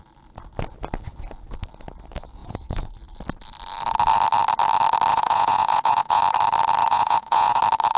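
A clip-on microphone knocking and rubbing as it is handled for a few seconds. Then, from about three and a half seconds in, a loud, steady hiss from an avalanche-noise generator (a reverse-biased transistor junction amplified by an LM386) playing through a small speaker. The hiss cuts out briefly twice.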